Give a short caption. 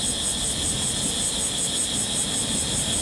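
Small ocean waves washing in over shoreline rocks, a steady wash, under a constant high-pitched chorus of insects.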